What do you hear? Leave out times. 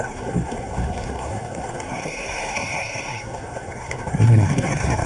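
Scuba breathing heard underwater.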